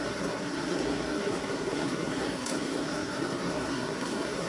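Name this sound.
hum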